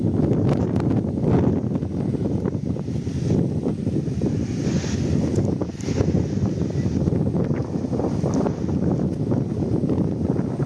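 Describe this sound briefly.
Wind blowing across the microphone, a continuous low rumble that rises and falls, with sea surf breaking on rocks behind it.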